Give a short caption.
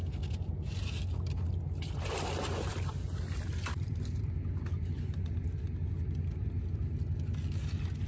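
Oyster shells clattering and water trickling as oysters are lifted out of a submerged basket.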